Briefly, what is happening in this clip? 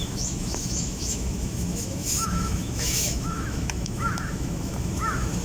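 Small birds calling.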